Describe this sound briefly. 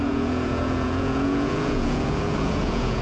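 Ford Mustang race car's V8 engine heard from inside the cabin at racing speed. It is loud and steady, with the revs climbing and falling over and over as the car is driven through the gears and corners.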